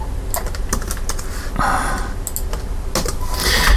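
Computer keyboard and mouse clicks: a scattering of short, sharp key presses and clicks as a URL is selected, copied and pasted with a Ctrl+V shortcut.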